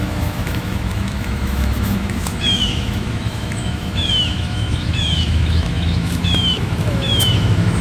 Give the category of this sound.
Soundscapes > Urban